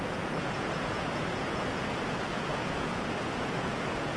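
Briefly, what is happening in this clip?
Steady rush of a flooded river running over rock, with faint short high chirps now and then.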